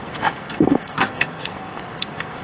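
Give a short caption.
Steel wrenches clinking and tapping against the head studs and cast-iron block of a Jaguar 2.4 L XK6 engine as the head studs are worked out.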